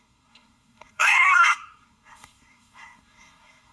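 An infant's single short, high-pitched squeal about a second in, its pitch wavering up and down.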